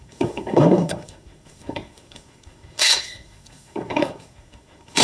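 Ryobi 18V cordless drill running a step bit into the car's sheet-metal body in several short bursts of a second or less, the loudest near the end.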